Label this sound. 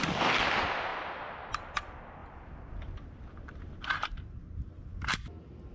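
submachine gun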